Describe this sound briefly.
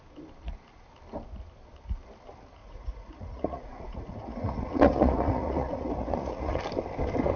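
Mountain bike riding down a rock garden toward the microphone.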